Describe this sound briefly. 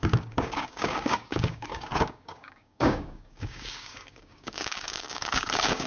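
Foil-wrapped Topps Premier Gold card packs crinkling as they are handled and torn open, with knocks and taps as the box is opened and packs are set down on the table.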